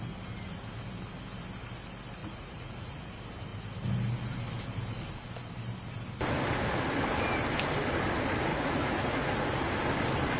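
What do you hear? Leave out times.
Steady high-pitched chorus of insects.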